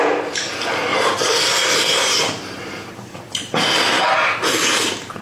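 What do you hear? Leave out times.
Close-miked wet eating sounds from spiced sheep's head in thick sauce: chewing, sucking and slurping on the meat, with sticky squelches as fingers tear pieces off the head. They come in irregular loud bursts with quieter gaps.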